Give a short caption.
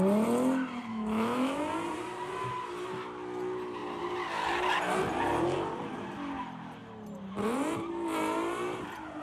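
Cars doing donuts, their engines revving up and down over and over while the spinning rear tyres squeal and skid.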